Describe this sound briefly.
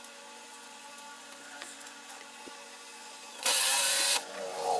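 Clicks and knocks of hand tools and parts being handled on a disassembled LCD TV chassis, over a steady electrical hum.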